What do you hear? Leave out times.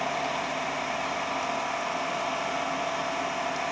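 CNC milling machine spindle driving an end mill through a round metal workpiece under flood coolant, with a constant whine and a steady hiss of cutting.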